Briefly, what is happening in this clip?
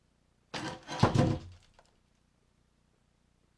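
Footsteps on old wooden stairs and floor littered with debris.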